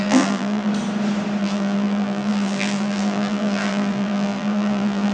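A steady machine hum runs throughout, with a few sharp metal knocks and clinks; the loudest knock comes right at the start and another follows a little under half a second in.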